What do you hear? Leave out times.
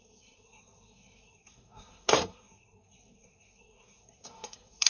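Handling sounds of a small radio and tools on a workbench.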